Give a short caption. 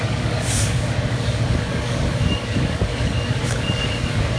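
Steady low mechanical hum with a constant tone above it.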